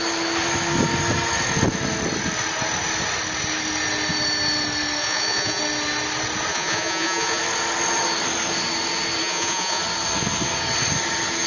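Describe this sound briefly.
Electric T-Rex 450-class RC helicopter running, a steady whine from its electric motor and drive gears over the whir of the spinning rotor. The whine dips slightly in pitch.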